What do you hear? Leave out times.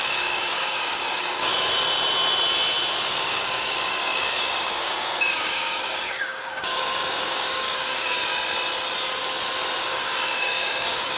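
Miter saw running and cutting through a stack of 9 mm Baltic birch plywood pieces: a steady motor whine over the rasp of the blade in the wood.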